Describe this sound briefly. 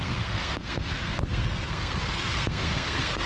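Fireworks display.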